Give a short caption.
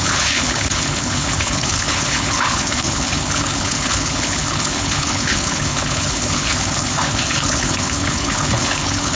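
Green beans and pork sizzling softly in a lidded enamelled pot over a gas burner, a steady faint sizzle of braising. A few faint clicks and knocks.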